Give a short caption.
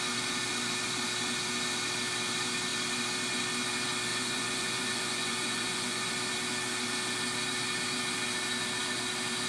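Vacuum motor of a vacuum seeder running steadily with a constant whine.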